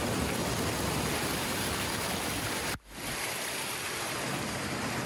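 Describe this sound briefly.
Steady, loud rushing roar of a waterfall.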